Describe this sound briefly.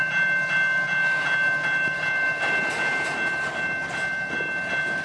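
Canadian Pacific coal train passing close by, its hopper cars rolling over the rails with a loud, continuous rumble and clatter. A steady high-pitched squeal of several tones runs throughout, with a few brief louder clanks.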